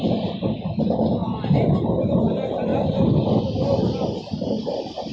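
A train running, heard from inside a passenger carriage: a steady heavy noise with a fast irregular rattle.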